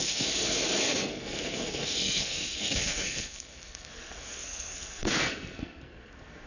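Homemade flash-powder firework ('crazy salute') burning with a loud, fluctuating hiss of spraying sparks for about three and a half seconds, then a fainter hiss. A single sharp bang comes a little over four and a half seconds in.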